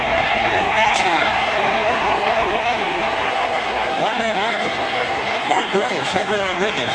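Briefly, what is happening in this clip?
Ballpark crowd murmur: a steady blend of many voices in the stands between pitches.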